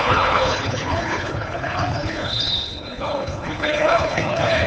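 Basketball bouncing on a hardwood gym floor during a children's game, with overlapping voices of players and spectators calling out.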